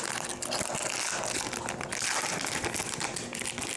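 Wrapper of a hockey card pack crinkling and crackling in the hands as the pack is opened.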